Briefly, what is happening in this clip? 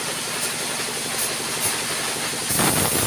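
Sawmill's large vertical band saw ripping a log into boards, a loud steady cutting noise over the running machine.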